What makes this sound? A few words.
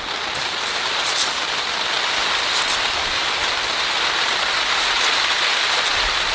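rain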